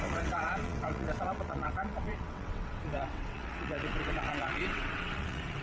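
A low, steady engine rumble of motor traffic, with indistinct voices over it.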